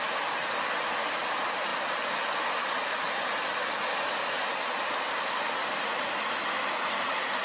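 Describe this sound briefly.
A fountain's tall water jet splashing down into a pond.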